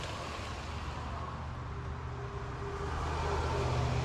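Jigsaw running steadily as it cuts a circular hole through a steel body panel, growing a little louder about three seconds in.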